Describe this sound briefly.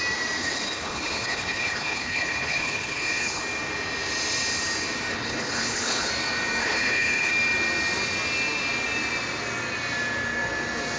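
Jet engine of Bob Motz's jet-powered semi truck running: a steady high turbine whine over a constant rushing roar.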